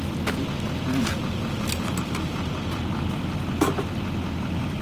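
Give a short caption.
A car's engine idling steadily.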